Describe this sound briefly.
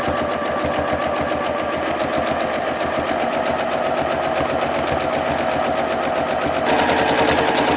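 Domestic sewing machine running at a steady fast stitch during free-motion quilting, its needle strokes coming in rapid, even succession.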